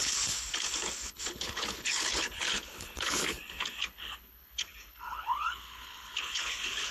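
Crackling static with dense clicks and hiss, the noise of a VHS tape starting playback, thinning out about halfway through; a short rising whine sounds about five seconds in.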